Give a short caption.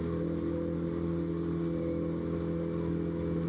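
A boat's motor running steadily with a low drone. The drone jumps to a different pitch and level abruptly several times.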